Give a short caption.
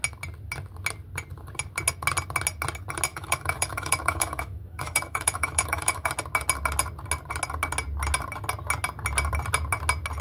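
Metal spoon stirring coffee in a glass mug, clinking rapidly against the glass with a ringing ting.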